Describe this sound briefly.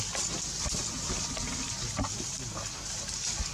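Leaves rustling and twigs snapping in surges as macaques climb and shift among tree branches, with scattered sharp clicks and faint animal calls.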